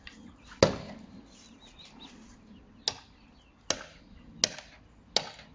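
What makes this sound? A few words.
hammer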